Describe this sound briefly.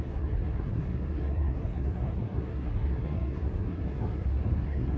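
Steady road noise of a car cruising at highway speed, heard from inside the cabin: an even low rumble of tyres and engine with a faint steady hum above it.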